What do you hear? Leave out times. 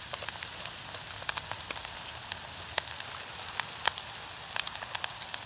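Food frying in a pan over a wood fire in a small camp stove: a steady sizzle broken by frequent sharp crackles and pops.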